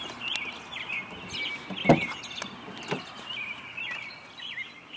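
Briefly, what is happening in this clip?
Dawn chorus of many small birds chirping rapidly and continuously.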